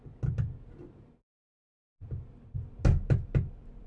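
Knocks and clicks of a 3D-printed plastic mini bobsleigh being handled on a wooden desk as a small figure is pushed onto its peg. There are a couple of light clicks in the first second and a brief dead silence, then three sharp knocks close together about three seconds in.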